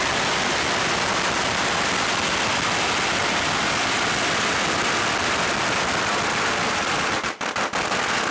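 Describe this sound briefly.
A 16,000-count string of firecrackers going off on the ground, the bangs so dense that they run together into one continuous, loud crackle that barely lets up.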